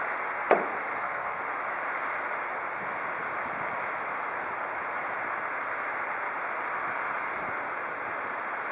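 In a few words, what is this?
ambient noise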